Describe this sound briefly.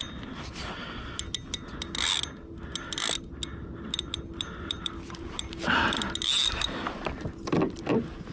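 Fishing reel ratcheting in short bursts of clicking while a big hooked fish is fought on the line.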